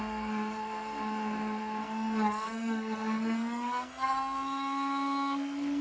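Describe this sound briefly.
High-speed electric milling spindle starting up and cutting the aluminium vanes of a jet-engine diffuser, with a steady high whine. Its pitch sags while the cutter is in the cut and rises again when it is free.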